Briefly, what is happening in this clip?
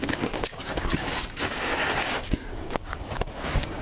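Freezer frost and ice being scraped and bitten close to the microphone: a dense, unbroken run of crunching and crackling with many small sharp clicks.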